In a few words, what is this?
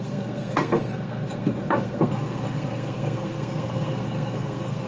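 kitchen utensils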